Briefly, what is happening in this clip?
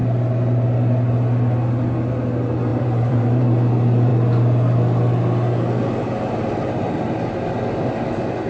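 Steady low mechanical hum of ventilation, with an even rush of air above it.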